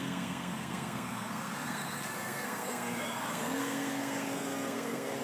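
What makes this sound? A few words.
RC plane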